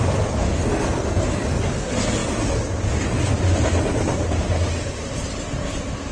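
Norfolk Southern double-stack intermodal well cars rolling past on the rails, with a steady low rumble and wheels clacking over rail joints. The sound eases off near the end as the last car goes by.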